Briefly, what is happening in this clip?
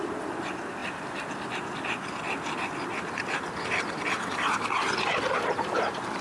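Two dogs, a boxer and a red spitz-type dog, panting and scuffling as they chase each other in play.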